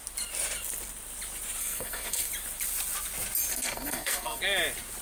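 A few sharp knocks as bamboo poles are handled and set down, with a chicken clucking several times near the end.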